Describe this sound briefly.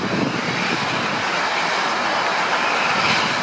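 Steam locomotive working hard as it approaches, a steady rushing roar of exhaust with fast beats underneath.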